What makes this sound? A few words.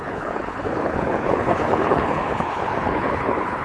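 vehicle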